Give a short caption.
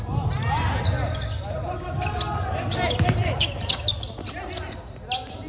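Basketball being dribbled and bouncing on a hardwood gym court, with players and spectators calling out, all echoing in a large sports hall.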